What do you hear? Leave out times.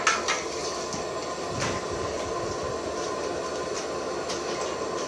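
Cooking oil poured from a plastic bottle into an empty aluminium wok.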